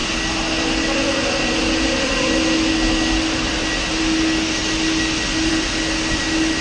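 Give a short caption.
Steady mechanical hum over an even hiss.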